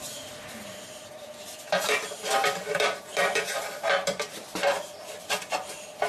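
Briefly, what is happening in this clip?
Hammer tapping out dents in a steel motorcycle petrol tank. A few faint clinks come first.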